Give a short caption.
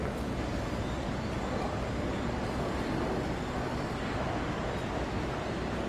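Steady city street traffic noise, with an articulated electric tram rolling along its street rails.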